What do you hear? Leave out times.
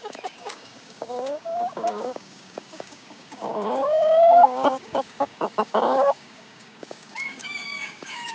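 A flock of chickens calling and clucking.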